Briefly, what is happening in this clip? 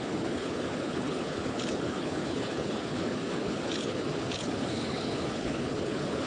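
Mountain stream rushing over rocks close by: a steady, loud wash of water.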